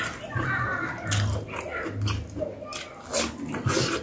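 Close-up eating sounds: a person chewing and biting food, with irregular sharp clicks and crunches from the mouth.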